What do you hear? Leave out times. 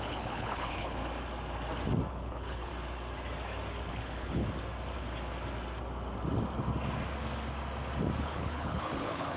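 A Chevrolet Silverado 3500 cab-and-chassis truck with a 6.0-litre gas V8 runs as it is driven over gravel, with wind buffeting the microphone.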